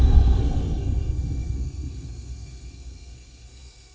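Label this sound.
rumble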